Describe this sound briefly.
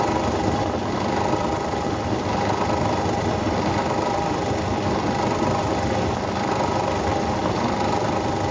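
Myford lathe driving a milling cutter into a Dixon quick-change tool holder on a vertical slide, with a steady, loud cutting noise as the slide is fed in by hand.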